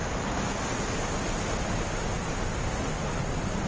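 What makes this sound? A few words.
waterfall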